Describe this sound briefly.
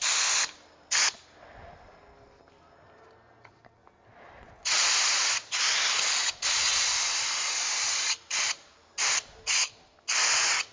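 Power Fist sandblasting gun with a bottle sand feed.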